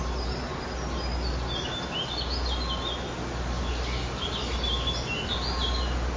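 Woodland ambience: small songbirds chirping and singing, busiest from about one and a half seconds in, over a low steady rumble.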